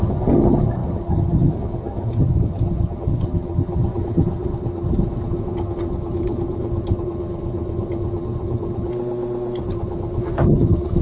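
A steady, high-pitched trill with a faint mains-like hum under it, broken by soft low bumps and a louder cluster of bumps near the end.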